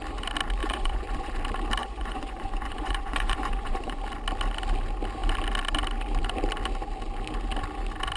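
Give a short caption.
Mountain bike ridden over a bumpy dirt and grass trail: continuous rattling of the bike with frequent sharp knocks as it jolts over the ground.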